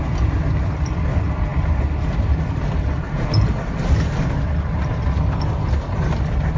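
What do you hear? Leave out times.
ASK 21 glider rolling out on a grass runway after landing: a steady low rumble of the wheel and airframe over the turf.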